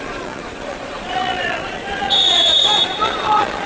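Referee's whistle blown once, a short, steady, high-pitched blast of just under a second about two seconds in, signalling the free kick to be taken. Faint shouts from the pitch and stands around it.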